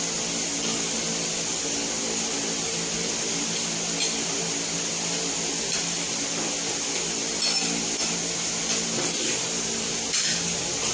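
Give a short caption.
Tableware clinking while eating: about eight sharp clicks of utensils against a plate or bowl at irregular moments.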